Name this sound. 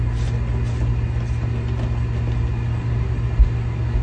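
spray bottle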